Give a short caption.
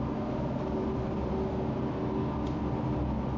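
Quad chairlift terminal machinery running: a steady mechanical hum with several held tones over a low rumble.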